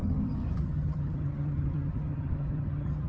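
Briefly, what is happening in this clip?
Car driving through city traffic: a steady low rumble of engine and tyres on the road.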